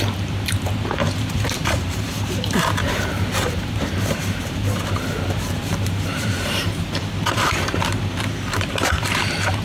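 Paper food wrapping crinkling and rustling as it is handled, in scattered short bursts that get busier and louder in the second half, over a faint steady low hum.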